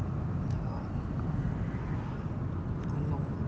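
Steady low road and engine rumble inside the cabin of a moving car at highway speed.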